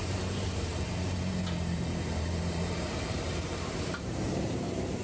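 Stir-frying in a steel wok over a gas stove: a steady roar of the burner and sizzling food, with a couple of clinks of the metal ladle against the wok.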